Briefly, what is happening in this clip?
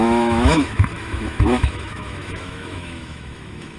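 2012 KTM 85 SX two-stroke dirt bike engine fitted with a big-bore kit, heard from the rider's helmet camera.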